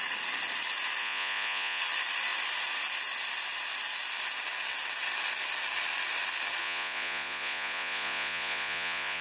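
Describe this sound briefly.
Gasless MIG welding arc from a MultiPro MIG-MMA/TIG 160 AS-MZ inverter welder running a bead on aluminium plate.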